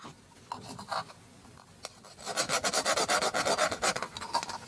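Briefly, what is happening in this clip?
Hard plastic toy fruit and vegetables handled on a table: scattered light plastic clicks and knocks, with several rasping rips as the Velcro-joined halves of a toy kiwi and pepper are pulled apart.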